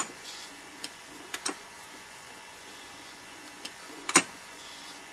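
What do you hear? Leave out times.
Rotary microtome clicking as a paraffin block is trimmed.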